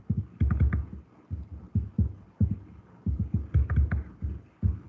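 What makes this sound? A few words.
thumps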